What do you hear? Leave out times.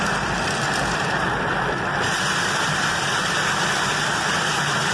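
Automatic car wash running, heard from inside the car's cabin: brushes and water spray washing over the bodywork and windscreen make a steady wash of noise.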